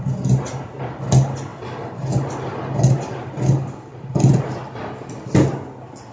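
Silk blouse fabric rustling as it is handled, with a few snips of tailoring scissors trimming the sleeve. A steady low hum runs underneath.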